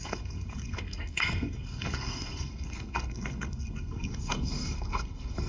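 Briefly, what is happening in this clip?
A person biting into and chewing a chicken onigiri, a rice ball wrapped in nori. It is faint throughout.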